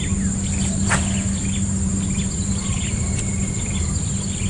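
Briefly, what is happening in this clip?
Steady high-pitched insect drone with many short bird chirps scattered through it, over a low steady rumble.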